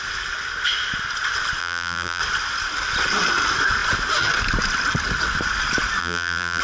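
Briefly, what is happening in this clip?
Water rushing through an enclosed fibreglass water-slide tube as a rider slides down it, a steady hiss of flowing water.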